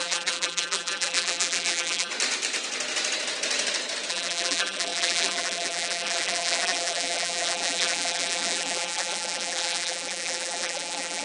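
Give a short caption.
Homemade neodymium-magnet engine driving a flapping-wing mechanism, starting up suddenly and running with a loud, very fast rattle.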